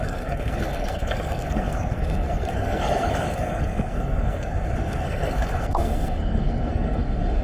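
River water lapping and plopping against a small plywood boat, over a steady low rumble of wind on the microphone, with one sharp click about six seconds in.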